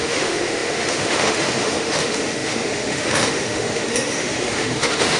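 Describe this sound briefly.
Steady rushing of flowing water.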